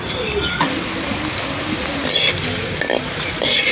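Onion pakoda fritters frying in hot oil in a metal kadai, sizzling steadily, while a perforated skimmer scrapes and clinks against the pan a few times in the second half.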